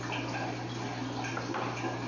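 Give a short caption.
Aquarium equipment running: a steady low hum with trickling, dripping water.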